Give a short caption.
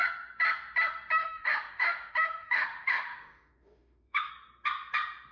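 Wild turkey hen calls made on a raspy three-reed batwing latex diaphragm mouth call.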